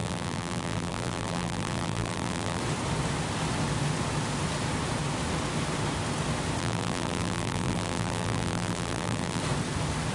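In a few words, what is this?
rain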